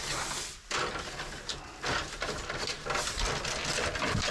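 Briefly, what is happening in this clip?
Gloved hands pulling and shifting bundles of old branch-circuit wires in a residential breaker panel.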